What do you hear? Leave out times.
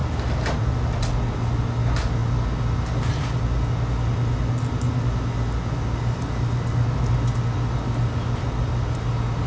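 A vehicle engine running steadily as a low drone, with scattered light clicks and knocks over it.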